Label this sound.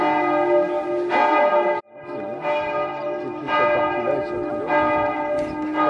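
church bell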